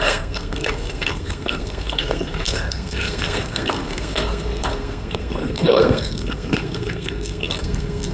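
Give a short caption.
Close-miked chewing and biting of food: irregular wet mouth sounds and crunches.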